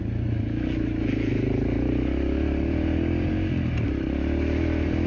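Dirt bike engine running steadily as the bike is ridden along a rough dirt trail. The engine note dips briefly about four seconds in, then picks back up.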